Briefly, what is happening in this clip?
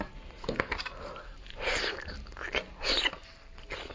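Close-up eating sounds as a pig's trotter is bitten, torn and chewed, with many short clicks and mouth smacks at an irregular pace throughout.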